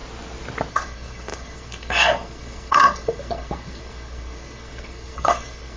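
Sparse light clicks and taps of small plastic yogurt-drink bottles being handled on a tray, with two short, louder noises a little past one and a half and two and a half seconds in and a shorter one near the end.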